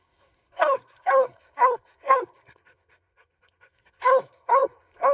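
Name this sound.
dog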